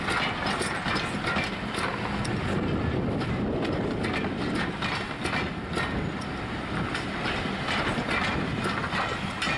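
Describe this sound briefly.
A train of passenger coaches rolling past, its wheels clattering over the rail joints.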